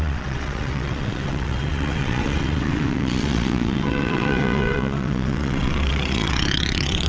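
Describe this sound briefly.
Busy city street traffic: engines of cars, vans and motorcycles running close by in a steady rumble.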